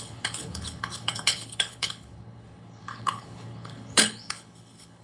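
Kitchen utensils and dishes clinking and tapping as ingredients are handled: a quick run of clinks over the first two seconds, a few more spaced out, and the loudest clink about four seconds in.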